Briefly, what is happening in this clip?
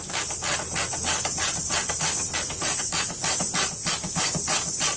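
Insects chirring steadily in a high, even drone.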